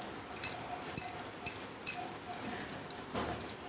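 Bangles on both wrists clinking and jingling about twice a second as the hands roll dough back and forth on a table.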